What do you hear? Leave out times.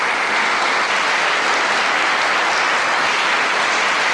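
Audience applauding.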